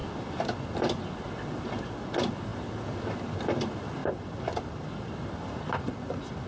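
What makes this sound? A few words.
clicks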